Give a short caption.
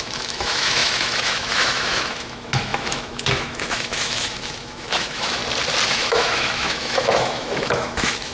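Bubble wrap and plastic packaging crinkling and rustling as a light bar is unwrapped by hand, with a handful of sharp clicks and taps.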